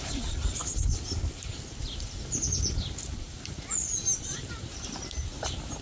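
Small birds chirping in quick runs of high notes that step downward, several times over, above a low, uneven rumble.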